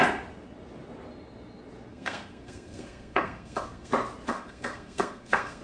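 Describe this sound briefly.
Kitchen knife chopping green onions on a wooden counter: a series of sharp knocks. There is a quick run of strokes, a louder single knock, a pause.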